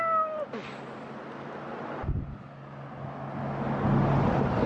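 Road traffic on a bridge with wind on the microphone: a short falling-pitched call from a person's voice at the start, then a vehicle's noise swelling as it approaches toward the end.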